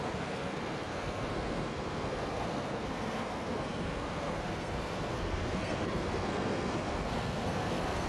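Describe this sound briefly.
Steady rush of waves and choppy water at a river-mouth bar, with wind buffeting the microphone.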